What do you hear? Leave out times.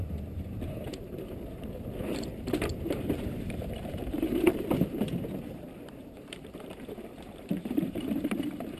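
Downhill mountain bike rolling fast over dirt and wooden ladder bridges: rumbling tyre noise and bike rattle that swells and fades with the terrain, with sharp knocks from wheels striking planks, roots and rocks.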